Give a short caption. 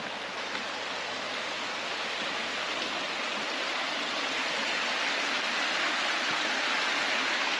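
River water rushing steadily over a rocky riffle, the river running high.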